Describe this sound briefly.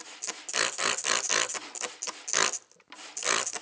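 Water running and splashing as freshly zinc-plated washers are rinsed after plating. It comes in uneven spurts.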